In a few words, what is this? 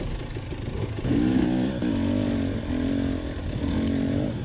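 dirt bike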